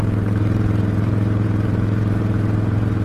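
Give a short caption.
Harley-Davidson V-twin engine and exhaust running steadily under way, an even low note.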